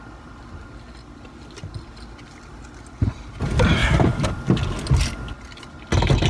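A person climbing into a car's driver's seat: irregular rustling and knocks starting about halfway through, with a heavy thud near the end.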